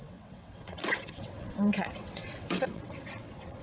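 Two short, sharp knocks, about a second in and near three seconds in, from handling a leather-hard clay vase over the potter's wheel.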